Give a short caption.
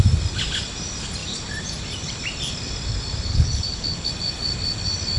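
Insects singing.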